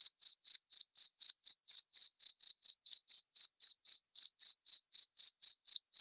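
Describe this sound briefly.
Cricket chirping loudly.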